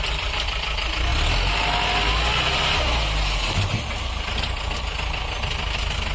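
Vehicle engine running with a heavy, steady low rumble.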